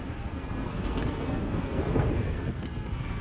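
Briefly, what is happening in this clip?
Wind buffeting the microphone during a fast mountain-bike descent on a Cube Stereo 150 TM full-suspension bike. Underneath are the tyres rolling over the dirt trail and the bike rattling and knocking over bumps.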